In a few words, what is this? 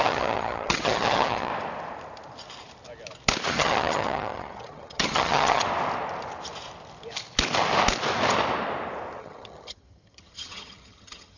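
shotgun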